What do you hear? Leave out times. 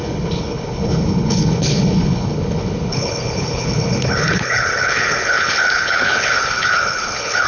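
Forest ambience.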